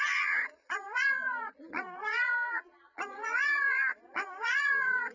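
Young puppy crying: five high-pitched cries, each under a second, rising and then falling in pitch.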